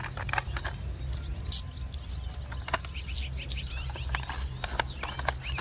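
A cardboard toy box being handled and its flap pried open: scattered clicks and crinkles of card and plastic. Birds chirp in the background over a steady low rumble.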